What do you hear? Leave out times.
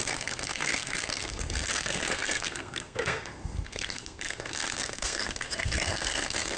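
Metallised plastic anti-static bag crinkling and rustling as a hard drive is handled and slid out of it, in crackly bursts with two short lulls.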